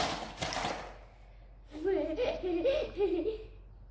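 A young girl laughing in a run of short, rising-and-falling giggles for about two seconds. Before the laughter, in the first second, there is a loud, brief rush of noise.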